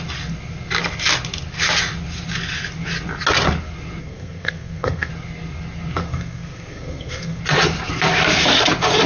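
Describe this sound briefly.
Hands handling a foam RC airplane's fuselage and wing and its thin servo wires.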